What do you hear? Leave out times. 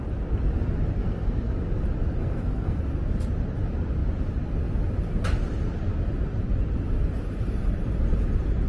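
City street ambience: a steady rumble of road traffic.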